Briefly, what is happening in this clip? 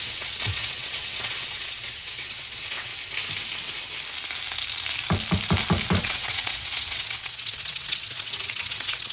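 Food sizzling steadily as it fries in a pan.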